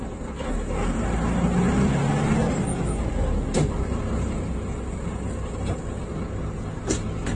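Inside a city bus: the engine running with a steady rumble and cabin noise. There are two sharp knocks or rattles, one about three and a half seconds in and another near the end.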